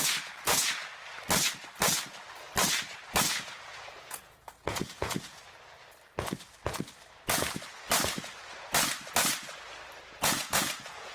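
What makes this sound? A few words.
rifle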